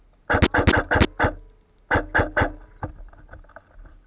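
Airsoft gun firing in quick bursts: a rapid string of about five shots about half a second in, then three more about two seconds in, with fainter scattered shots after and one more sharp one near the end.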